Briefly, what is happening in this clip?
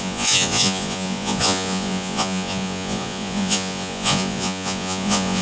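Irregular small clicks and taps of a circuit board and a wire being handled, as the wire is fitted into the board's terminal block. A faint steady hum runs underneath.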